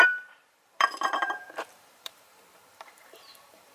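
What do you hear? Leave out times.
Cleaver chopping through pigeon meat and bone onto a wooden chopping board, in short bursts of sharp chops. Between the bursts come a few clear ringing clinks.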